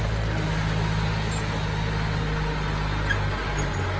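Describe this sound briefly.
Heavy diesel engine of earthmoving machinery running steadily with a deep, even hum.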